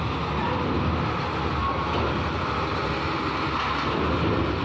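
Mitsubishi Fuso 220PS truck's diesel engine running steadily as the truck drives down a steel ferry ramp and passes close by.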